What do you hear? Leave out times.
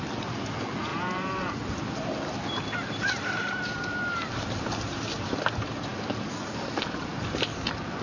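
A steady rushing outdoor ambience fills the first two-thirds.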